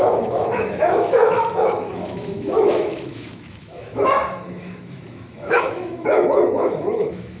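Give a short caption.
Shelter dogs barking and yipping in the kennel area.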